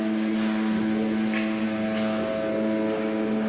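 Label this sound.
arena horn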